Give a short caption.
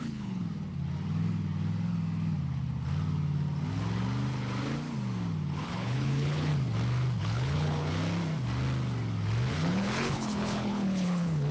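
Ultra4 off-road race buggy engines revving up and falling back again and again while the buggies work through deep mud and ruts.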